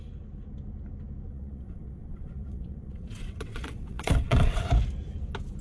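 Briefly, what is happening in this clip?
Low rumble in a car cabin that slowly grows louder.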